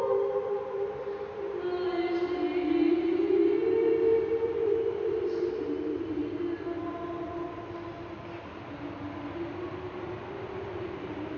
Neustädter Marienkirche, Papenmarkt, Bielefeld, Deutschland - church with female singer
empty church, traffic outside, singer oona kastner rehearsing
Bielefeld, Germany